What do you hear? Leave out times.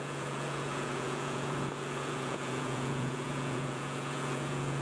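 Plymouth Barracuda's engine and exhaust heard from inside the cabin while driving, a steady drone over road noise.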